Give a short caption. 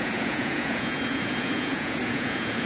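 Tropical forest ambience: a steady high-pitched insect drone over an even hiss, with a few faint short calls.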